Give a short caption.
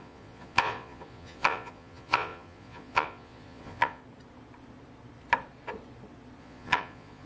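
Kitchen knife slicing mushrooms on a cutting board.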